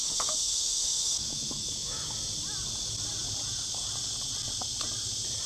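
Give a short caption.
Beef burger patties sizzling in a pan, a steady high hiss.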